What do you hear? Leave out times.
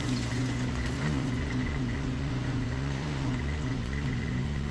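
Ski-Doo Skandic 900 ACE snowmobile's three-cylinder four-stroke engine running at a steady speed.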